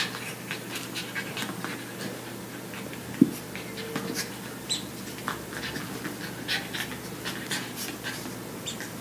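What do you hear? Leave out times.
Pomeranian puppy chewing and mouthing a plush toy football: a scatter of small clicks and rustles.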